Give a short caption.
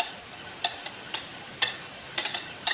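Wire whisk beating a thin cornstarch mixture in a nonstick saucepan, the wires clicking and scraping quickly against the pan to dissolve the cornstarch.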